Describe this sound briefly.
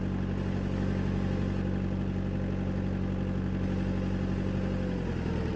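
Narrowboat's engine running steadily under way.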